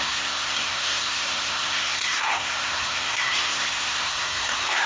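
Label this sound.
frying food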